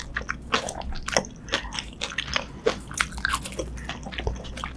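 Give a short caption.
Close-miked biting and chewing of crunchy deep-fried Korean corn dogs, the one in hand coated in crushed ramen noodles. Many sharp crunches and crackles throughout, with a few denser spells of crunching.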